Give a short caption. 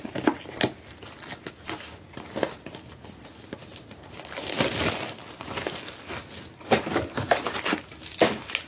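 Pokémon card booster-pack packaging crinkling and tearing as packs are opened.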